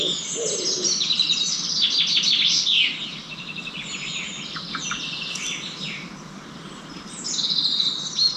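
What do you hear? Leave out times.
Songbirds chirping and trilling in high, rapid phrases throughout.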